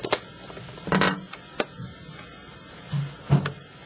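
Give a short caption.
A few sharp clicks and dull knocks of handling noise.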